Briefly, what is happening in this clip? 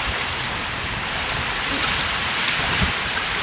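Small waves washing onto the shore with steady wind, an even rushing noise.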